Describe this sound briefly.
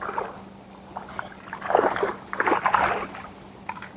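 A hooked trout splashing and thrashing at the surface close to the bank as it is reeled in, in several bursts.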